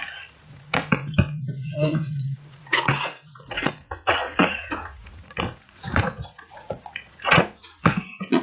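Handling noise from a handheld phone being carried and swung about: irregular sharp knocks and clicks, about a dozen in all, with rubbing and rustling between them and a faint low hum underneath.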